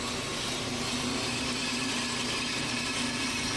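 Ammco brake lathe spinning a brake rotor while its twin cutting bits are fed across the face for a slow finishing cut. A steady machine hum with a higher rushing noise on top, growing louder about half a second in as the cut takes hold.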